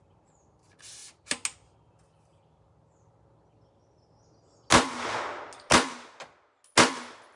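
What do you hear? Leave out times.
Unsuppressed 16-inch POF AR-15 in .300 Blackout firing subsonic 220-grain plated handloads: single shots, each with a short ringing tail.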